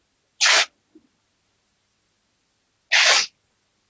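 Two short sniffs, about two and a half seconds apart, the first louder than the second.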